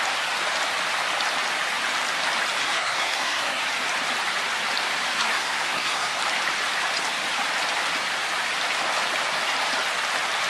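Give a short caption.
Steady rain falling in a forest: an even hiss, with a few separate drops ticking now and then.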